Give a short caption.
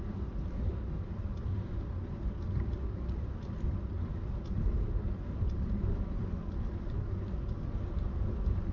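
Steady low rumble of wind buffeting an action camera's microphone, mixed with tyre noise from a bicycle riding on the road.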